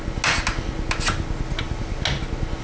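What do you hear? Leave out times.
Scattered light clicks and taps of hands working the metal projector bracket inside a DLP resin 3D printer's aluminium frame, about a dozen at uneven intervals.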